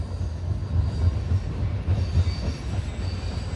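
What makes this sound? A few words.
passenger train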